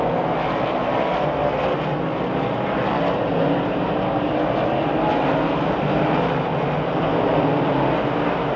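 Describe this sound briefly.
A field of 358 dirt modified race cars, their V8 engines running together in a steady roar as the pack circles the track.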